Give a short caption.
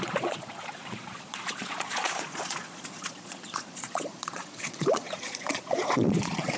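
A dog moving along a grassy pond edge, with light rustles and clicks.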